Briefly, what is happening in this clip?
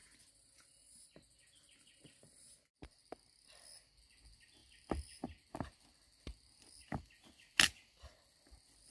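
Rustling of leaves and stalks with crackles and twig snaps as cassava plants are handled and pulled from the soil by hand.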